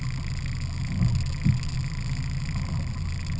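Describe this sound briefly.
Evinrude 50 hp E-TEC two-stroke outboard motor running steadily, a low drone. Several short thumps sound over it.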